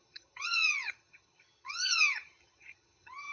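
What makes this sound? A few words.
kitten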